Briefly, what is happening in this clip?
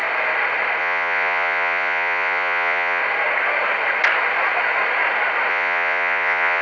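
Steady hiss of outdoor background noise.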